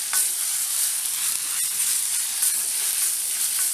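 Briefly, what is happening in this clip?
Onions and tomatoes sizzling in oil in a metal kadai as a flat spatula stirs and scrapes them.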